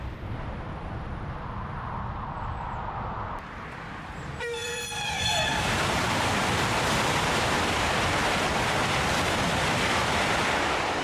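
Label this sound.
high-speed train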